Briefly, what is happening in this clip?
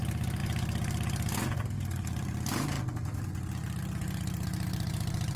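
2008 Harley-Davidson Rocker's 103-cubic-inch V-twin idling steadily while still a little cold, which the owner thinks might mean it is low on fuel.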